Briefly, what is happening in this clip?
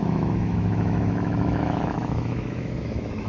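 Cars accelerating hard away along a road one after another.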